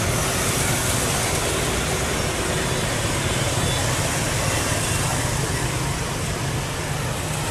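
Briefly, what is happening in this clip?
Steady street traffic made mostly of small motor scooters and motorbikes riding past, their engines blending into a continuous hum with no single vehicle standing out.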